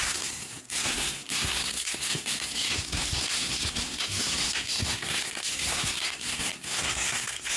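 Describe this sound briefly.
Crumpled black plastic crinkling and crackling in the hands right beside a Soundtech 2.1 USB condenser microphone in cardioid mode, moved around the mic to test how it picks up sound from different sides. The crackling is continuous.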